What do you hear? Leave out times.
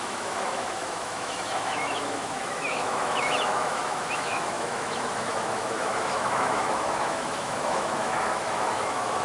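Steady outdoor background noise.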